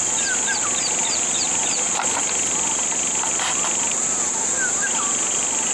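Steady high-pitched insect drone with birds chirping in short repeated notes. A single sharp click about two seconds in stands out as the loudest sound.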